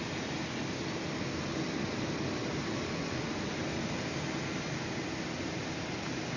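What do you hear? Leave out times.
Steady din of factory production machinery running in a large hall: a continuous rushing noise with faint steady hums.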